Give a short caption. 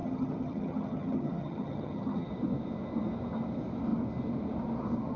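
Tram running on its line, heard from inside the car.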